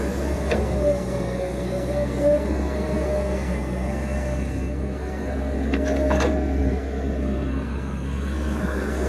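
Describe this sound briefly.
XCMG XE135B hydraulic excavator working soil: its diesel engine running steadily under load with a steady whine over it, and a few sharp knocks as the bucket digs and moves.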